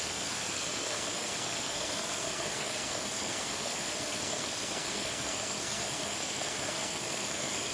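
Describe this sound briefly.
Steady din of aluminium can production-line machinery.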